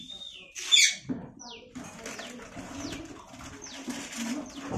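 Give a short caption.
Rose-ringed parakeet calling: a string of short high whistled notes that curve and sweep downward.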